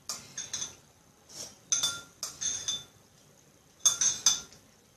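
A spoon clinking against a bowl while eating soup: short separate taps with a brief ring, coming in small clusters with pauses between.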